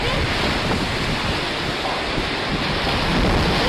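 Typhoon-force wind and heavy rain as a loud, steady rush, with gusts buffeting the microphone.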